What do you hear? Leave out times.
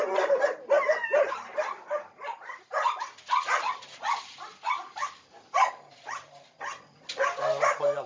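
Several kennel dogs barking and yelping in bouts with short pauses between them.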